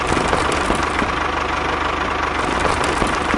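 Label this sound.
toy tractor motor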